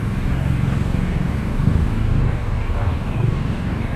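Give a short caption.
Steady low rumble with no distinct knocks or tones, holding a fairly even level throughout.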